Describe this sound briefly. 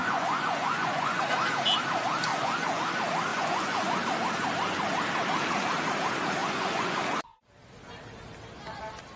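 Ambulance sirens.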